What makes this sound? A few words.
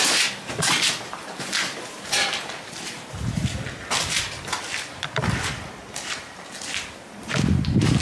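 footsteps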